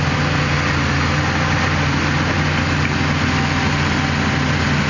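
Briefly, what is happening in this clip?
Shantui DH17 bulldozer's diesel engine running steadily under load while pushing soil, a loud constant drone that holds the same pitch throughout.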